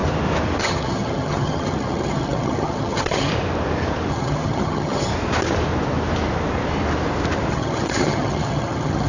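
Strikes landing on a hand-held focus mitt: four sharp smacks, evenly spaced about two and a half seconds apart.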